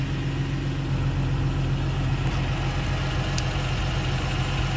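Honda NSX's 3.0-litre V6 idling, a steady low hum.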